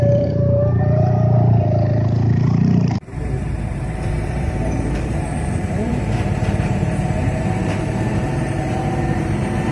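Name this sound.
truck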